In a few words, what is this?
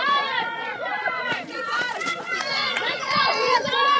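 crowd cheering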